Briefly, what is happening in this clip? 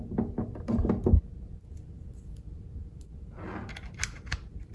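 Small plastic parts of a toy record-cutting kit being handled and fitted together.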